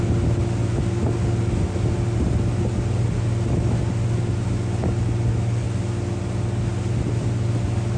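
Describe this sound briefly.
Motorboat engine running steadily at towing speed, a constant low drone, with the wake's churning water and wind buffeting the microphone.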